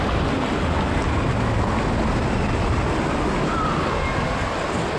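Steady rush of water from fountain jets and splashing in a shallow fountain pool, with wind rumbling on the microphone.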